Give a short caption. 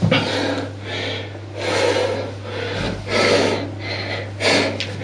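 A man breathing hard from exertion during bodyweight lunges, in quick, rhythmic breaths, with a steady low hum underneath.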